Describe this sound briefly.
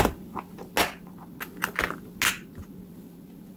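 Snap-lock lids being pressed onto small plastic food containers and their side latches clicked shut: a series of sharp plastic clicks and taps.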